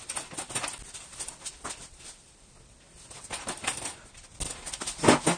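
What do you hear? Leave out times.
Intermittent rubbing and scraping strokes of hand work on wood.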